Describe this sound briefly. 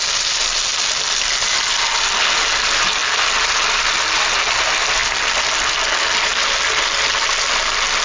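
Batter-coated potato pieces (viazi karai) deep-frying in hot cooking oil.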